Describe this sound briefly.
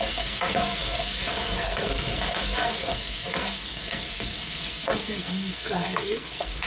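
Chopped onion sizzling in hot oil in a wok, with a steady hiss, while a wooden spatula stirs it, knocking against the pan in irregular sharp taps.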